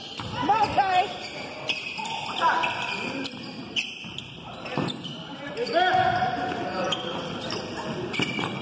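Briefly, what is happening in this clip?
A basketball being dribbled and bouncing on a hardwood gym floor during a game, under players and spectators calling out across the court.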